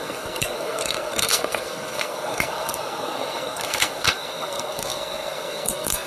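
Metal hand tools handled on a workbench: a scattered series of sharp clicks and knocks, the loudest about a second in, and a close pair near the end, over a faint steady hum.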